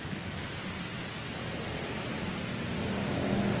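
Steady outdoor background noise, an even rushing hiss that grows slightly louder toward the end.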